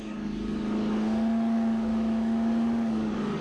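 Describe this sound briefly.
2004 Chevy Silverado 3500's 6.6 L LLY Duramax V8 turbo-diesel pulling under acceleration, heard loud from inside the cab.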